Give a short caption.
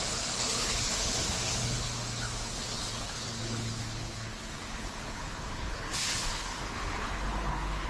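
Street traffic on a wet road.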